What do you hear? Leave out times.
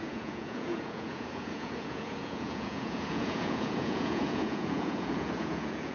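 Freight cars rolling past close by: a steady, loud noise of steel wheels running on the rails, swelling and easing a little. Double-stack container well cars give way to autorack cars.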